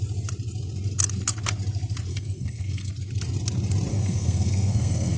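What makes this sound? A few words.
engine hum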